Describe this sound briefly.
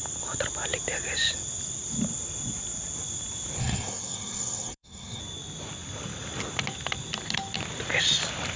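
A steady, high-pitched chorus of insects droning without a break.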